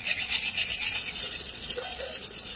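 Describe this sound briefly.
Manual toothbrush scrubbing teeth in quick back-and-forth strokes.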